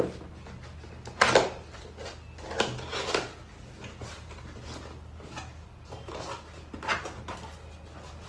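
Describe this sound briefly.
Corrugated cardboard laptop box being handled, lifted and its flaps opened: irregular scrapes, rustles and knocks of cardboard, a few of them sharper.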